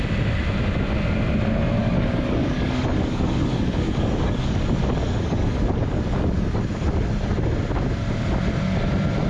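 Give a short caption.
BMW S1000XR motorcycle's inline-four engine running under way, its note rising and falling several times with the throttle, under steady wind rush on the microphone.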